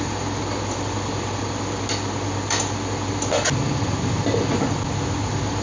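Steady hum of an induction cooktop running under a steel frying pan, with a few sharp metal clinks and a glass lid being set down on the pan near the end.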